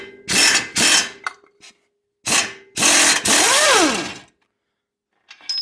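A power tool on a long socket extension runs in about five short bursts, spinning off the control arm nut that has just been broken loose. The last and longest burst rises and then falls in pitch. A few faint metal clicks follow near the end.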